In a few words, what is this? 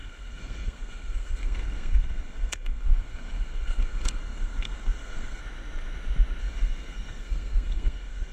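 river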